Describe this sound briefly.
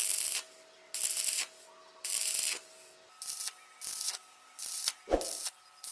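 Stick-welding arc on thin-walled steel tube, crackling in short bursts as the electrode's arc is struck and broken again and again in a stitch technique.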